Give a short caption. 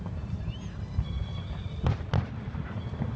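Aerial fireworks shells bursting.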